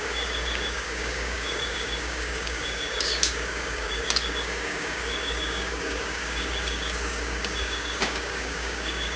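Pot of nilaga (pork and vegetable stew) simmering on the stove, heard as a steady low hiss and hum. A faint short high beep repeats about once a second, and there are a couple of soft clicks.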